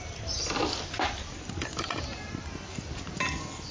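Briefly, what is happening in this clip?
About five scattered knocks and clinks of a steel bowl and plate as dried fish is washed by hand and set down.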